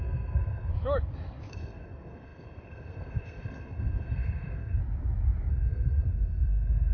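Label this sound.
golf club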